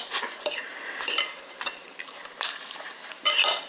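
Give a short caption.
Knife and fork clinking and scraping against a plate as pancakes are cut up and forked.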